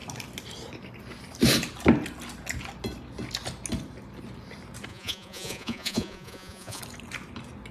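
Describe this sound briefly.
Eating bulalo, beef bone-marrow soup: slurps of broth and chewing in scattered bursts, with occasional sharp clicks of cutlery against the bowl.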